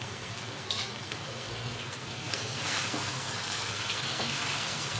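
Thick chicken and chana dal curry sizzling in a non-stick pan as a spoon stirs it, with a steady hiss and a couple of faint clicks of the spoon against the pan.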